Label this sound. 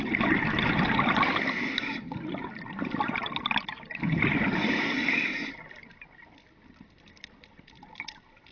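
scuba bubbles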